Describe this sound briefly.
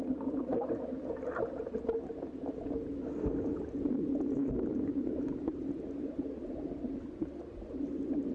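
Underwater sound picked up by a submerged camera: a steady low drone with fine crackling clicks throughout.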